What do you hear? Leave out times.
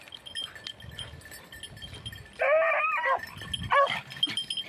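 Hunting beagles baying.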